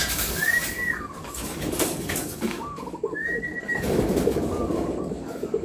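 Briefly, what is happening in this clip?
Homing pigeons cooing in their loft.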